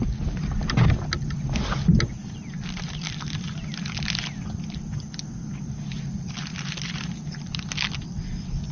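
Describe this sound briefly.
Fishing reel cranked in short spells while a topwater lure is worked from the bow of a skiff.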